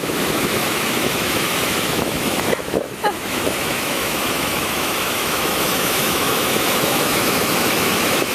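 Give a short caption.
Ocean surf breaking and washing up the beach in a steady rush, with wind blowing on the microphone.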